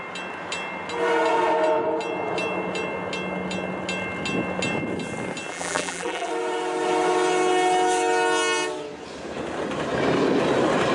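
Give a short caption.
Diesel locomotive horn blowing the grade-crossing signal as the train approaches: long, long, short, long, over a rapidly ringing bell.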